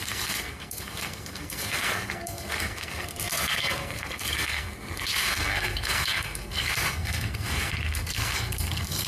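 Hands tossing soaked chickpeas and cut potato pieces in a steel plate, the chickpeas rattling and scraping against the metal in irregular clatters, one sharp clink about halfway through.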